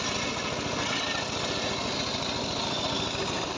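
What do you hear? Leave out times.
A homemade engine-driven circular sawmill (gergaji srekel) running and sawing an old teak log.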